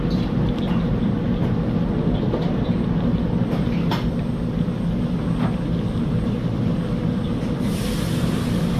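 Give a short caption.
Steady rumble and hum of a commercial gas wok burner under a huge wok of beef and tripe in broth, with the broth bubbling and popping in small clicks.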